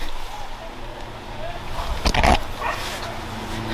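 One short, loud bark-like call about two and a half seconds in, over a steady low rumble from the handheld camera moving as the walker goes along.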